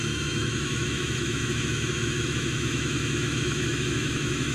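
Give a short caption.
MJX X101 quadcopter's motors and propellers running in flight, heard from the GoPro mounted on the drone itself: a loud, steady whine of several pitches over a low hum.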